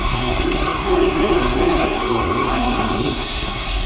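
Train horn sounding a chord of several held notes over a steady low running noise, cutting off a little past three seconds in.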